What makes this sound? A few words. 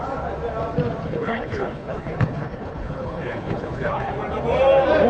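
soccer game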